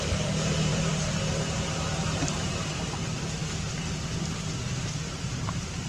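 Steady outdoor background noise: a low rumble under an even hiss, easing slightly in level, with no clear animal calls.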